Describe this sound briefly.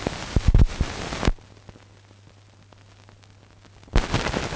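No recorded sound: steady hiss and a low hum from a silent film's transfer, with scattered pops and crackles.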